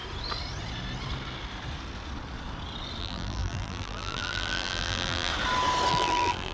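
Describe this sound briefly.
Electric motor of an Arrma Vorteks radio-controlled stadium truck driven round a lap, whining up and down in pitch as it accelerates and slows, over a steady low rumble.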